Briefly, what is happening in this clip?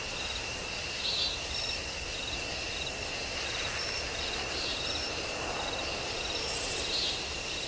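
Insects chirping steadily: a constant high trill with now and then a sharper chirp standing out, over a low background hiss.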